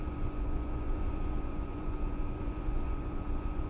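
Steady background noise: an even hiss and low rumble with a constant low hum and a higher steady whine, and nothing starting or stopping.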